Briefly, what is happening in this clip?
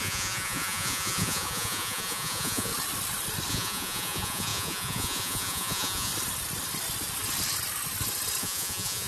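A woodworking power tool running steadily with a continuous hiss and a faint steady whine.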